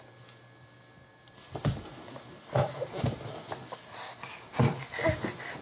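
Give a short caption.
A baby panting and making short excited breathy sounds up close.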